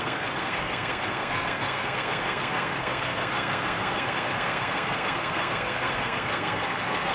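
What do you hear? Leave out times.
A 1940s engine lathe running as it cuts inside a brass pipe ring.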